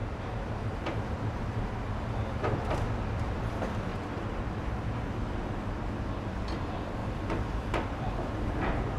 Rivierenbuurt-Zuid, The Hague, The Netherlands - under-the-bridge
Press cars, truck to carry away and leaves ...
20 November, ~11:00